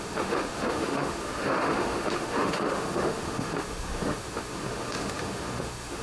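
Henrob 2000 oxy-acetylene gas welding torch flame hissing softly on steel while a filler rod is fed into the weld puddle, with irregular small crackles and pops, most of them in the first few seconds.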